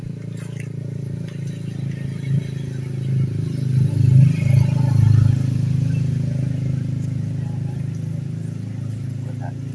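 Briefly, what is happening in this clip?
Low, steady hum of a honeybee swarm clustered on a tree branch.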